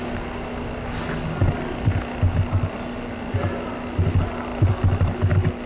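Computer keyboard being typed on, heard as irregular dull thumps in quick clusters, mostly in the second half, over a steady low electrical hum.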